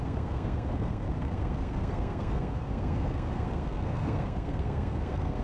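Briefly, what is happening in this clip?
Honda CBR500R's parallel-twin engine holding a steady high-speed motorway cruise, about 160–170 km/h, buried under heavy, unbroken wind rush on the rider's microphone. A faint steady engine tone sits under the noise.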